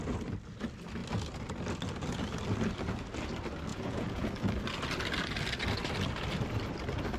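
Thin ice crackling and tinkling as a kayak pushes through it: a dense patter of small cracks and clicks.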